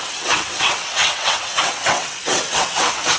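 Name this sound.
air blower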